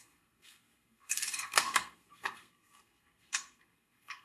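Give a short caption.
Close handling sounds of hand tools and wiring on a small metal heater: scattered clicks, taps and scrapes as a wire is fitted, a nut is tightened with a socket ratchet and a screw is turned with a screwdriver.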